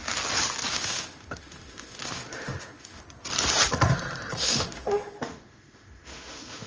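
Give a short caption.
Rustling and crinkling as leather shoes are handled and swapped on a display turntable, in several bouts, with a few light knocks as a shoe is set down.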